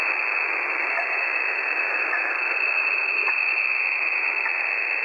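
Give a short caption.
Shortwave radio reception at about 6911 kHz.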